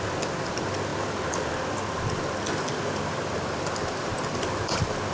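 Computer keyboard typing, faint, with sparse keystroke clicks and one louder click near the end.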